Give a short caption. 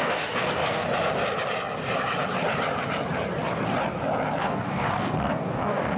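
F-22 Raptor fighters' jet engines running on the ground: a continuous rushing jet noise whose tone slowly wavers up and down.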